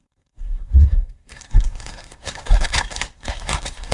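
A foil trading-card pack crinkling as gloved hands pick it up and tear it open, with a few soft handling thumps. The sound starts about half a second in.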